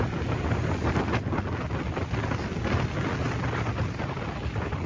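Wind buffeting the microphone over a steady low rumble of road traffic and a moving vehicle.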